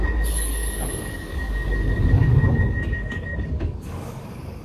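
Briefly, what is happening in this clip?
London Underground Piccadilly line train.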